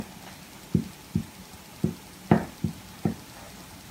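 Marker writing on a whiteboard: about nine faint, irregularly spaced taps and short strokes as letters are written.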